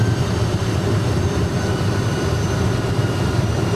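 Steady low rumble of an Airbus A320 full flight simulator's engine and airflow sound, with a faint thin whine above it, during a landing approach with the gear down and flaps fully extended.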